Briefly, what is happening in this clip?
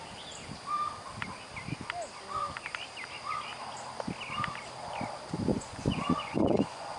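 Birds chirping and calling over a faint steady high insect drone.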